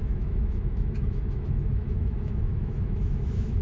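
Steady low road and tyre rumble inside the cabin of a moving 2018 Tesla Model 3 electric car, with no engine note.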